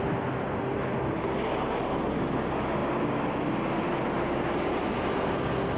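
Ocean surf breaking on a sandy beach and around rocks: a continuous dense wash of waves, with a faint steady low hum underneath.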